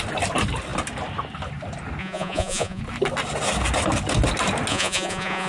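Irregular clicks, taps and knocks of things being handled on a small fishing boat, with a cluster of louder knocks about four seconds in.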